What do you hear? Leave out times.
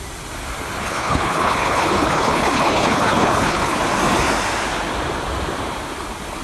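Seawater surging through a rockpool, heard from under the water.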